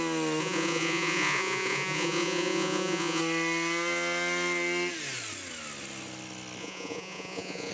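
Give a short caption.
Small two-stroke string-trimmer engine running just after starting, with its air cleaner off.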